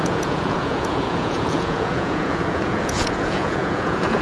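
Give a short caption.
Steady rush of a river's current running over riffles and rocks, with a few brief clicks scattered through it.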